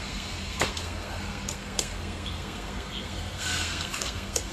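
Small plastic push-button clicks from a key-fob remote and a receiver board's learning button being pressed, several separate clicks with the loudest about a second in, over a steady low hum and a brief rustle midway.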